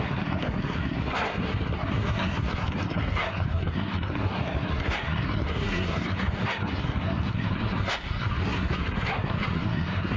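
Large Sulzer stationary diesel engine (15 tons, 100 hp) running slowly. Each firing gives a sharp exhaust beat about every one to two seconds over a steady low drone.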